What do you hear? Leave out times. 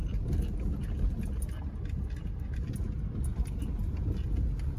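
Car driving slowly on a dirt road, heard from inside the cabin: a steady low rumble of engine and tyres, with faint scattered clicks.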